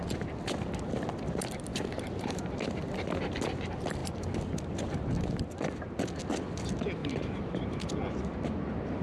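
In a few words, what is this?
dog paws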